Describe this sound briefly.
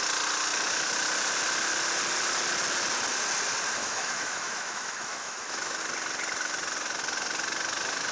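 Go-kart engine running hard, rising and falling in pitch as the throttle is opened and lifted, under a steady heavy rush of noise.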